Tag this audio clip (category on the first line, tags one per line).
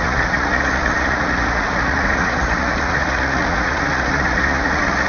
Soundscapes > Nature
data-to-sound
nature
raspberry-pi
soundscape
alice-holt-forest
modified-soundscape
Dendrophone
weather-data
sound-installation
phenological-recording
field-recording
natural-soundscape
artistic-intervention